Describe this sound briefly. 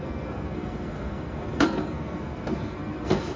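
Green beans dropped by hand through a plastic canning funnel into a glass jar: a few soft, separate knocks and clinks over a low steady hum.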